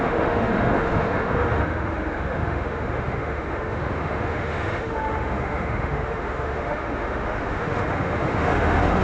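Motorcycle running along a road, heard from the rider's seat as a steady mix of engine and rushing noise. It drops quieter about one and a half seconds in as the bike slows and picks up again near the end.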